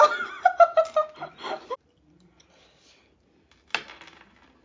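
A woman's high-pitched laughter, wavering, for about the first two seconds, then a shorter sound about four seconds in.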